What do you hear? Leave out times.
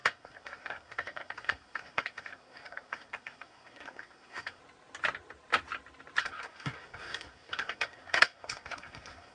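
A plastic infrared remote-control toy car being stripped down by hand: irregular clicks and clatter of plastic parts and small tools being handled and set down.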